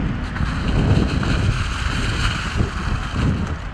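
Mountain bike tyres rolling over a thick layer of dry fallen leaves, a steady rustling, with wind rumbling on the microphone.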